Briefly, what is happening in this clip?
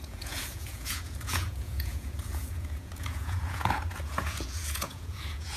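Paper pages of a hardcover children's picture book rustling as they are handled and turned: a scatter of short, soft rustles and taps.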